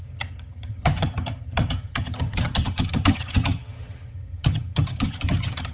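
Computer keyboard typing: quick runs of key clicks, with a short pause about four seconds in.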